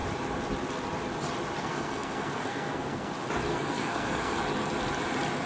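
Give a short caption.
Hot oil sizzling steadily as battered chicken pakoras deep-fry in a wok, with a few sharp clicks along the way.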